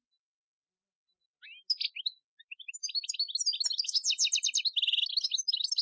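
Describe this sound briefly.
European goldfinch singing: long phrases of rapid, high twittering notes, broken by a few short snatches and silent pauses.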